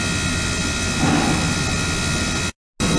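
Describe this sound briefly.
Ultrasonic system (72 kHz, 300 W) running its transducer in water in a resin container: a steady hiss and hum carrying many fixed high tones.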